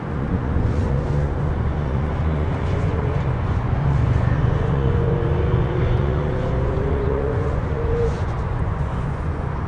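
Steady low rumble of a Boeing 777 freighter's jet engines high overhead at cruising altitude, with a faint humming tone that rises slightly between about a half and seven and a half seconds in.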